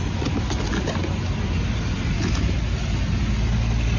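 A steady low rumble, with a few light clicks and crinkles about a second in as a bubble-wrapped package is handled with a box cutter.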